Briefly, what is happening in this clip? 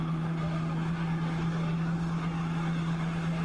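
Jet ski engine running hard at a steady pitch, driving a flyboard's water jets through its hose, over a hiss of spray.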